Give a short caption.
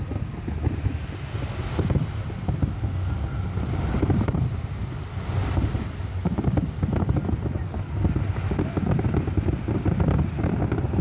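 Fireworks display: aerial shells bursting with bangs and crackles, one after another, with no break.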